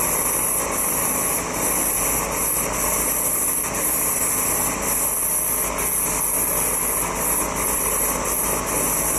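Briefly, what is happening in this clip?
Compressed-air paint spray gun hissing steadily as it sprays paint, with brief flickers in the hiss.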